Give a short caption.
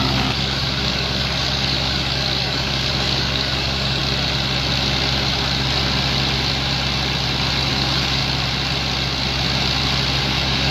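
New Holland Ghazi 65 hp tractor engine running steadily under heavy load, powering a threshing machine whose drum and fan add a dense, even whirring.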